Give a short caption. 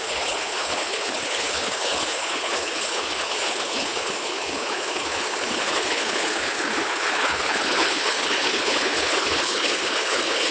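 Rushing floodwater pouring through a canal sluice gate.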